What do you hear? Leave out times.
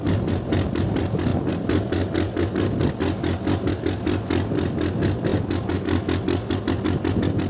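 Ferry boat's engine running steadily under way, a fast, even chugging.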